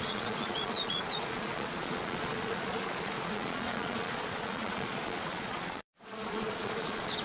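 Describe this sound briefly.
Steady rush of a cascading forest waterfall, with a low steady hum under it and a few clusters of high chirps.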